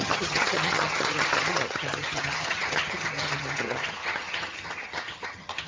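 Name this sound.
applause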